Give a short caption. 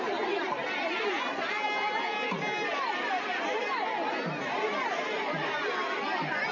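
A large outdoor crowd, many voices talking and calling at once.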